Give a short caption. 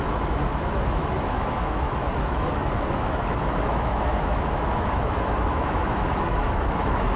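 Steady outdoor city ambience: an even rumbling noise with no distinct events and no clock chimes or bells.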